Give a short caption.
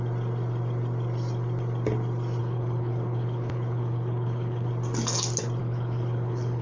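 Toothbrushing at a bathroom sink: scattered clinks and splashes of water over a steady low hum.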